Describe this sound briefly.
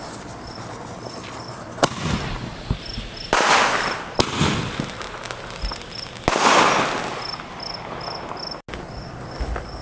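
Fireworks going off.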